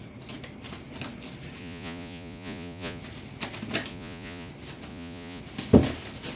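Apple Watch box packaging being handled and unwrapped: crinkling and rustling with many light taps and clicks, and a soft thump about five and a half seconds in.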